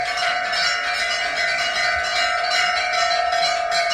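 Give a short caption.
Temple bells ringing on and on in rapid clanging strokes, with many overlapping bell tones sounding together.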